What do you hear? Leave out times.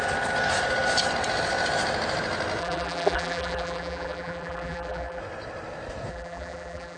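The draft blower fan of a Taylor T-450 outdoor wood stove running steadily with a thin whine, over the fire burning in the firebox.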